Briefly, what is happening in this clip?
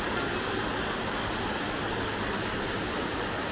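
Steady rush of the Jaldhaka River's water pouring over rocks.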